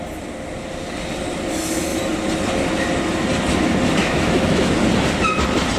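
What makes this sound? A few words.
train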